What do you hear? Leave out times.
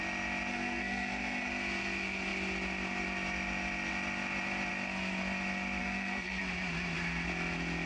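Open-wheel single-seater race car's engine at racing speed, heard from the onboard camera.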